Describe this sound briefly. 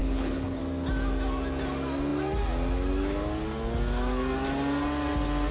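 KTM RC16 MotoGP V4 screamer race engine running on a dyno test bench: it holds a steady speed.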